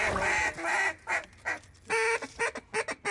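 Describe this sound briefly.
Ducks quacking in a fast, almost unbroken run of short calls.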